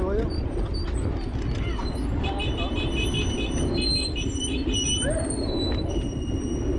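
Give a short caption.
Wind rumbling on the microphone of a moving electric scooter.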